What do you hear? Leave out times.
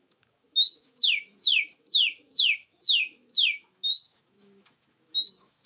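Female oriental magpie-robin (kacer) calling.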